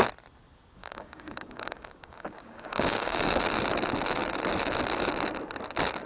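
Lawnmower with a couple of sharp knocks at the start, then from about three seconds in a steady noise of the mower running over the lawn, with another knock near the end.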